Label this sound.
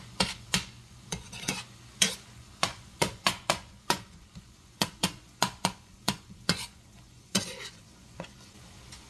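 frying meat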